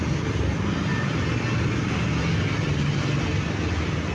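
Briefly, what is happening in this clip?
Steady street traffic noise from cars and motorbikes passing on a city road.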